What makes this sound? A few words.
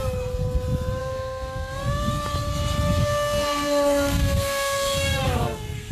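RC airplane motor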